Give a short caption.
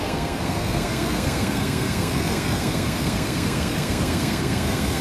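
A large waterfall's steady, loud rush of falling water.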